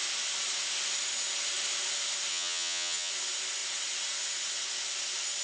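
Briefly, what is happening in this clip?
Angle grinder running at one steady pitch with its disc grinding the teeth off a hard steel bandsaw blade.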